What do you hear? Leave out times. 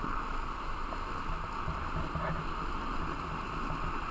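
Freeline skate wheels rolling steadily over asphalt: a continuous rumble and hiss.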